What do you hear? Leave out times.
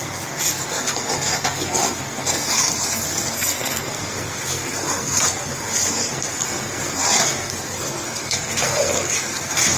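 Chicken karahi curry cooking in a steel karahi over a low gas flame, with a metal spoon now and then knocking and scraping against the pan while it is stirred, over a steady low hum.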